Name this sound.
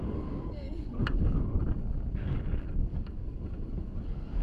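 wind noise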